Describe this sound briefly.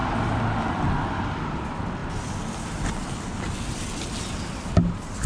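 Steady rain on a city street as a car passes on the wet road.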